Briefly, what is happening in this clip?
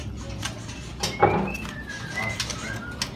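Caged songbirds calling in short whistled chirps, one after another, with sharp clicks and wing flutters from birds moving in their wire cages.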